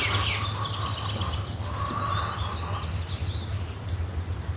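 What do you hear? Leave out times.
Wild birdsong.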